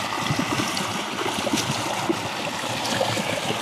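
Shallow stream running over stones: a steady rush of water with small scattered clicks.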